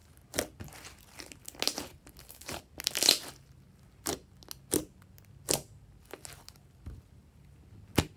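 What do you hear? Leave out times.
Hands squeezing and kneading a lump of glossy slime, giving runs of sharp, wet squelching pops and crackles.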